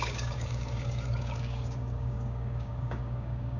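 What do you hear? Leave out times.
Water poured from a glass measuring jug into a stainless steel stockpot of sautéed ground pork and shrimp.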